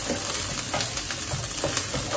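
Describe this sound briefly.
Egg fried rice sizzling in a nonstick pan as it is tossed and stirred with a wooden spatula, with scattered scrapes and knocks of the spatula against the pan.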